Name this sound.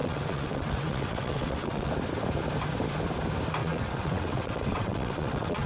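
steering rack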